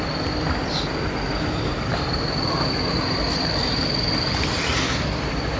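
A cricket trilling steadily at a high pitch, breaking off for about a second near the start, over a low steady background hum. A brief rustle comes near the end.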